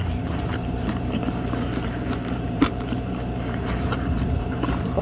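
A person chewing a mouthful of spicy chicken wrap, breaded chicken nuggets in a flour tortilla, with soft irregular crunching and one sharper click about three seconds in, over a steady low hum.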